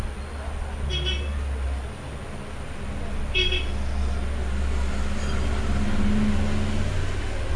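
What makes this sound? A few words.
rumble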